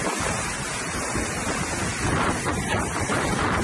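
Strong storm wind buffeting the microphone with a steady rushing noise. It gusts harder about two seconds in.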